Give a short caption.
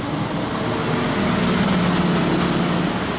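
Road traffic.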